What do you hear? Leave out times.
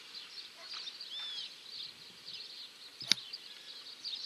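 Many small birds chirping together, a dense run of short overlapping chirps with no break.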